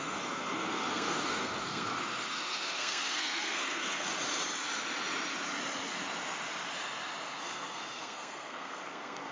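Jet engines of a radio-controlled scale A-10 model, a steady high-pitched whine over a rushing hiss, as the model lands and rolls along the runway. The sound eases a little over the last few seconds.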